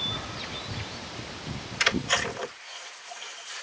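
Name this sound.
bench vise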